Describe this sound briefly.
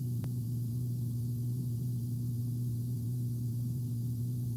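Steady low electrical hum with a faint hiss over it, unchanging throughout.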